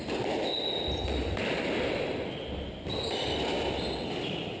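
Squash rally: the ball is struck by rackets and smacks off the court walls in a string of sharp hits, with short high squeaks of shoes on the wooden floor in between.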